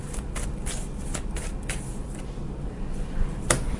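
A tarot deck being shuffled by hand: a quick, uneven run of light papery card clicks, with one sharper snap near the end.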